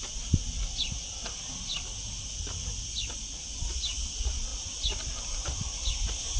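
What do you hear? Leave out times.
Insects buzzing steadily.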